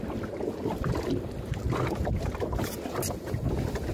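Wind on the microphone as an irregular low rumble, with scattered short knocks and crackles. The loudest knock comes about two and a half seconds in.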